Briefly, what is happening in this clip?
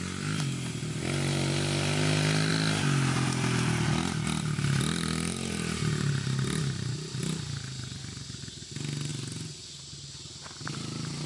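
Small dirt bike engine revving up and down as it is ridden around the yard.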